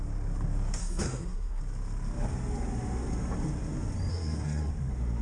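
Nissan Patrol Y60 off-road truck's engine running steadily, heard from inside the cab, with a door slamming shut about half a second in.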